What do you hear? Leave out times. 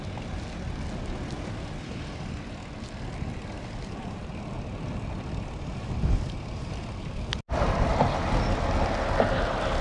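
Steady low wind noise buffeting a windscreened microphone on a road bike in motion, with tyre and road noise underneath.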